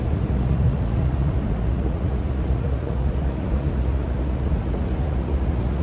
Sao Paulo, Cathedral Praca da Sé, doors open at three sides so the sounds from the streets come in